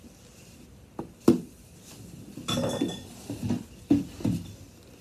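Unpacking a figure's parts from a cardboard box: a string of sharp knocks and clinks, the loudest about a second in, then a busier cluster of clatter and rustling.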